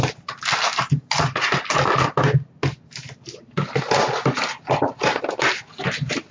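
Cardboard hockey-card hobby boxes being torn open and their foil packs pulled out and set down on a counter: a quick, irregular run of rips, rustles and light taps.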